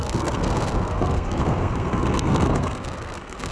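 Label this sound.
wind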